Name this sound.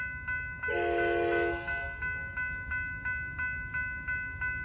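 train horn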